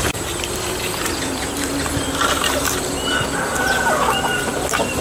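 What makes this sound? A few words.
chicken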